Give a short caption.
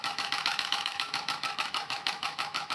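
A plastic card flapping against the spokes of a spinning bicycle rear wheel, with a plastic drink bottle fitted as a mock exhaust, making a rather loud motorbike-like buzz. It starts suddenly as a fast rattle and slows into separate rapid clicks as the wheel coasts down.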